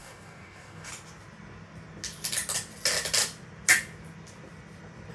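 Paper rustling and crinkling as a handmade paper gun and a rolled paper tube are handled, in a few short bursts about two to four seconds in, ending in a sharp tap, with a softer rustle a little later.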